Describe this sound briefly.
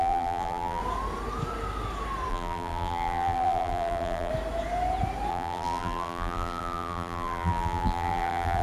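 A siren wailing.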